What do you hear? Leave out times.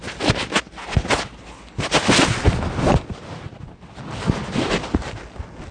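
Footsteps on sandy ground.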